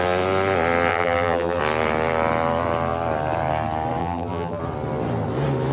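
Drag-racing motorcycle engine at full throttle running away down the strip, fading with distance, its pitch climbing and dropping back several times as it shifts up through the gears.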